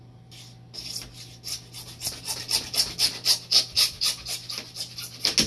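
Hacksaw cutting through PVC pipe: rhythmic back-and-forth rasping strokes, about four a second, starting about half a second in and getting louder, then stopping with a thump near the end.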